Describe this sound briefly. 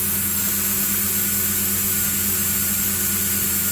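Small electric power tool motor running steadily with a high whine that dips slightly a few times, over a low hum, as it is used to polish a small metal part.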